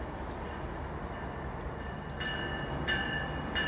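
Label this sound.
train bell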